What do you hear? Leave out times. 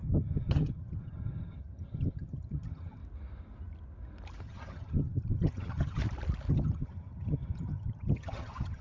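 Water sloshing and splashing as a large blue catfish is held at the surface and let go, its body and tail stirring the water in several splashes, with a steady low rumble underneath.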